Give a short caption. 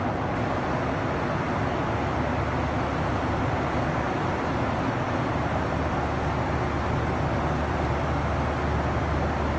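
Airliner cabin noise: the steady low drone of the jet engines and airflow heard from inside the passenger cabin, unchanging throughout.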